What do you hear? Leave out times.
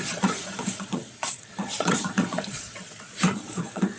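Wooden spoon stirring and breaking up whole tomatoes in a stainless steel saucepan, with irregular knocks and scrapes of the spoon against the pan.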